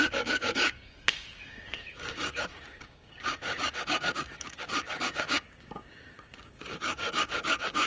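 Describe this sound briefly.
A Bahco Laplander folding saw cutting a stop cut around a sweet chestnut log, in bursts of quick back-and-forth strokes with short pauses between them.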